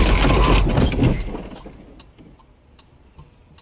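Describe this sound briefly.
A car crash.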